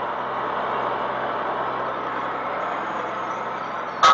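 Vehicle engine running steadily, heard as an even rumble-free hiss of machine noise, with a brief sharp sound about four seconds in.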